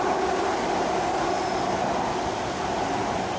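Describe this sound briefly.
Siemens C651 metro train running through an underground tunnel, heard from inside the passenger car: a steady rumble of wheels on rail.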